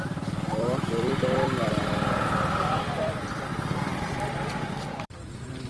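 People talking over a steady low hum, voices most prominent in the first couple of seconds; the sound breaks off suddenly about five seconds in and resumes with a similar hum.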